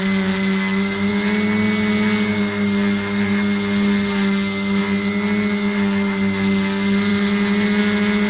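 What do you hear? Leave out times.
Quadcopter's four 1050 kV brushless motors spinning 9x5 propellers in flight, a loud steady hum with a slight rise and fall in pitch.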